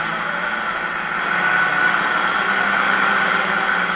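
1940 Stewart Warner 13-5U2 tube radio's speaker giving out steady hissing static on the AM broadcast band, with a weak station faint beneath it. The static is heavy midday reception noise.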